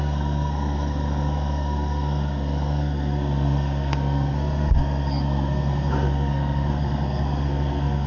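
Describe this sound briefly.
Kubota compact tractor's diesel engine running steadily while its backhoe digs a trench.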